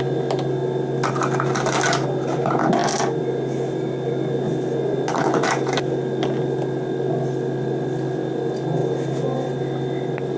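Ice cubes clinking as they are handled and dropped onto a cup of thick mango juice, in two short bursts of clicks about four seconds apart, over a steady low hum.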